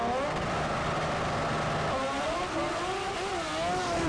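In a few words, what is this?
race car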